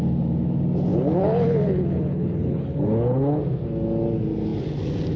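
Autocross race car engines running loud under a steady drone, with an engine pitch that climbs and drops twice, first about a second in and again about two and a half seconds in.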